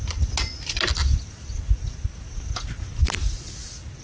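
A few sharp metallic clicks from a homemade single-shot break-action 12-gauge shotgun, the loudest about three seconds in: the hammer falls on the shell without a shot, a misfire from a weak primer strike.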